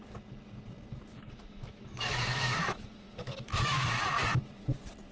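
Cordless drill-driver driving screws into a wooden crib rail: two short runs of the motor, the second a little longer, with light knocks from handling the parts between them.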